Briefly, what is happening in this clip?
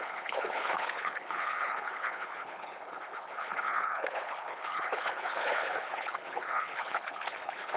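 A hooked largemouth bass splashing and thrashing at the water's surface as it is played to the bank.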